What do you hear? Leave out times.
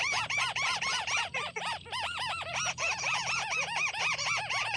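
White-browed crake calls.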